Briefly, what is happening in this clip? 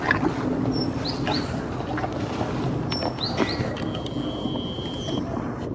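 Wild birds chirping in woodland: short high calls in small groups a few times, with a few longer held whistled notes, over a background of soft rustles and clicks.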